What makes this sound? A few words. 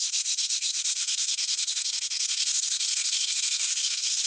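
foliage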